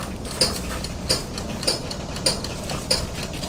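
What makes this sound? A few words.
ticking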